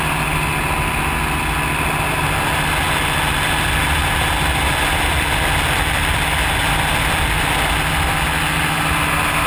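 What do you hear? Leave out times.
Engine of an open-cockpit ultralight trike droning steadily in cruising flight, mixed with wind rushing over the microphone.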